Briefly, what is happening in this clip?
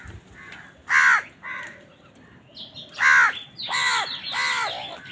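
House crows cawing over and over, a dozen or so harsh caws in short groups.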